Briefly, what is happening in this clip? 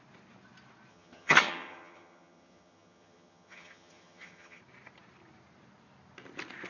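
Small metal clicks and clinks of spade wire connectors being pulled off the terminals of an air conditioner's dual-run capacitor.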